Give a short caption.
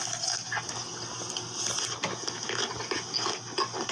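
Close-miked ASMR eating sounds: crunching, chewing and wet mouth smacks, with many small crackling clicks.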